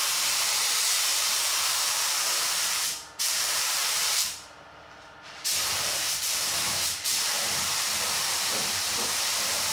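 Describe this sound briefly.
Iwata Airgunza spray gun with a 1.3 mm nozzle hissing as compressed air atomises clear coat onto a car body. The hiss runs in long steady passes, broken several times by short gaps where the trigger is let go.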